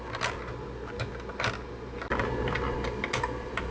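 A handful of separate plastic clicks from the keys of a Tandy 102 portable computer being pressed, spread unevenly over a few seconds, over a faint steady hum.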